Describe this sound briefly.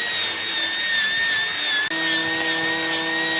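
High-pitched whine of a power tool's electric motor.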